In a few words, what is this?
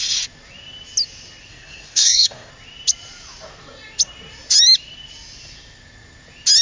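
sunbird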